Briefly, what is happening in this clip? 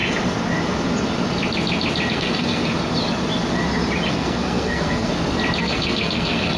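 Small birds chirping.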